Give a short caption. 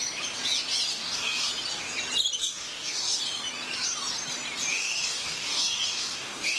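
Many birds chirping and twittering together in a dense chorus.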